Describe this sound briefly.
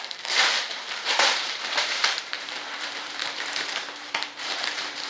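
Clear plastic vacuum-bag film crinkling and crackling in irregular bursts as it is peeled and pulled off a composite layup by hand.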